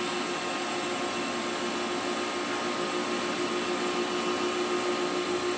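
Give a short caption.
Mori Seiki NVX5100 CNC vertical machining center running under power.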